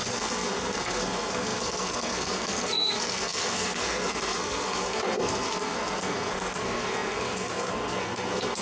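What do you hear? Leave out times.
Egg frying in butter in a Copper Chef square pan on an induction cooktop.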